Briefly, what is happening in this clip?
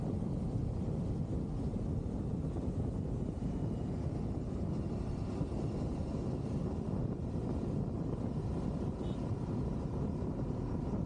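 Motorcycle running at a steady speed while riding, with wind rushing over the microphone.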